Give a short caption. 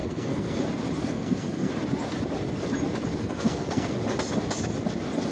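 Passenger train running at speed, heard from one of its coaches.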